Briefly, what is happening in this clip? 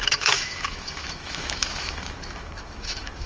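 Tent-pitching gear being handled.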